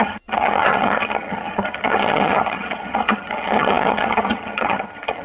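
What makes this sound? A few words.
sewer camera cable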